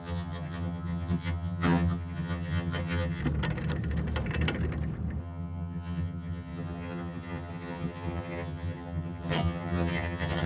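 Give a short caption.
A vehicle engine running steadily.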